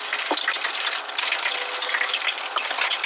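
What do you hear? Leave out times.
Thin plastic bag crinkling and rustling as a removed engine part is pushed into it.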